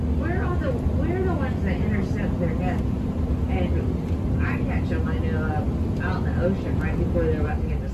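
Steady low rumble of a moving vehicle heard from inside the cabin, with a person talking over it.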